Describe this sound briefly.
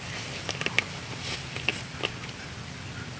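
Small dog chewing and mouthing a plush squeaky toy.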